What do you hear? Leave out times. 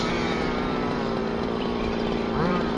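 HPI Baja 5T 1/5-scale RC truck's small two-stroke petrol engine running and revving up and down over and over, its pitch rising and falling with each burst of throttle.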